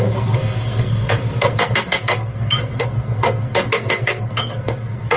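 Hand hammer tapping on metal: irregular sharp strikes, about three or four a second, some leaving a short metallic ring, over a steady low hum.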